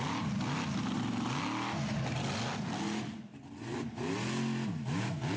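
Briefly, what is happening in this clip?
Mega mud truck's engine revved hard again and again, its pitch sweeping up and down.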